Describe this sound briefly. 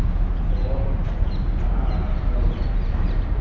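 Steady outdoor background noise with a low rumble and scattered faint high chirps, like small birds.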